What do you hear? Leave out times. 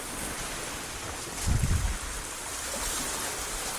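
Small waves lapping and washing onto a sandy shore among rocks in a steady wash.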